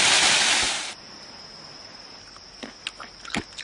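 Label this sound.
forest ambience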